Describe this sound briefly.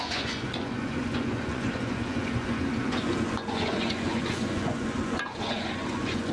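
Wok cooking: a metal ladle scraping, stirring and clanking against a wok while food fries.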